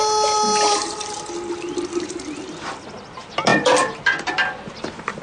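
Dark liquid pouring from a bamboo spout into a glass jug, a steady splashing hiss with a faint tone that rises as the jug fills. A couple of sharp knocks come about three and a half seconds in as the jug is handled.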